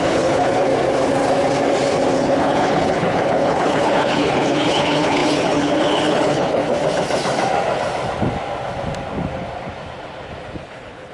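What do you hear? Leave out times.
Tobu 9000 series electric train running through a station at speed. Its noise builds as it approaches.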